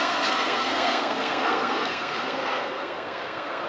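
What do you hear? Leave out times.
Airbus A320-214's CFM56 turbofan engines on landing approach, passing low overhead.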